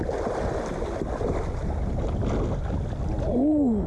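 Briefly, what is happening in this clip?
Wind buffeting the microphone.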